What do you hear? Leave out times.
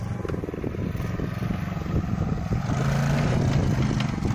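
A mini bike's 10 hp Tecumseh HM100 single-cylinder four-stroke engine running under throttle as the bike rides over rough ground, growing louder as it comes closer.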